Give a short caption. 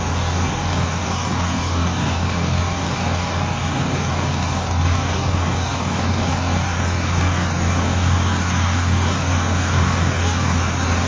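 Deutz Agrotron TTV620 tractor's engine running steadily with a low hum while it pulls a Göweil G1-F125 round baler-wrapper at work.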